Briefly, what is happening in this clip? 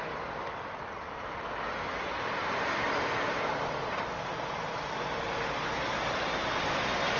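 Heavy trucks driving past one after another: diesel engines running, with tyre and road noise swelling and fading as each one passes.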